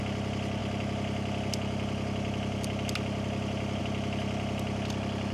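Yanmar mini excavator's diesel engine idling steadily, with a few light clicks from a hand crimping tool on PEX water pipe.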